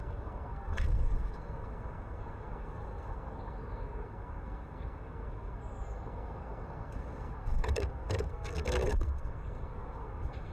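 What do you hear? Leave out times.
Small birds landing and moving about on a wooden bird feeder: a few clusters of sharp knocks and scrabbling.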